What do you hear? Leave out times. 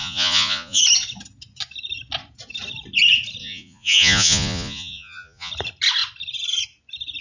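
A flock of budgerigars chattering, with high chirps and squawks.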